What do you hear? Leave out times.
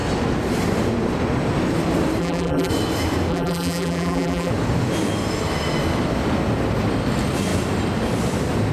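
New York City Subway train of R32 and R42 cars running on a curved elevated steel flyover: a steady rumble of wheels on the structure, with thin wheel squeal from the curve coming and going and some clicks over rail joints.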